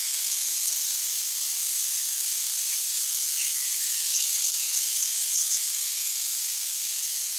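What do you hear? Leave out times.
Canada geese and goslings grazing.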